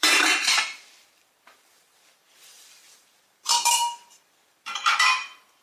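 Stainless-steel pots and utensils clattering and clinking as they are handled and set down in a dishwasher rack. There is one burst just after the start, then three more near the end with a short metallic ring.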